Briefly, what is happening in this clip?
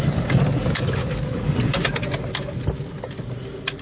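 Car driving slowly, heard from inside the cabin: a low engine and road rumble with a faint steady hum, and scattered small clicks and rattles at uneven intervals.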